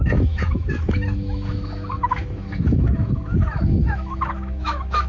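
Domestic turkeys calling, strings of short, rapid calls repeating throughout, over a steady low rumble.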